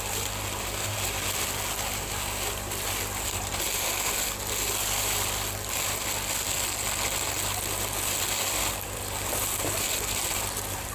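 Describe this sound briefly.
Clear plastic bag rustling and crinkling as hands work fried fish heads inside it, with a steady low hum underneath.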